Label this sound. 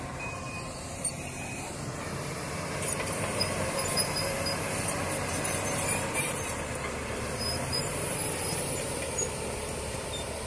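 bulldozer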